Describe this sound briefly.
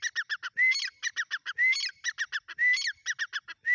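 Grey francolin (teetar) calling: three single shrill notes.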